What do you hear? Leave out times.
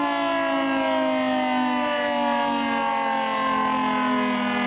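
Federal Signal 3T22 three-tone outdoor warning siren sounding the steady chord of its alert signal.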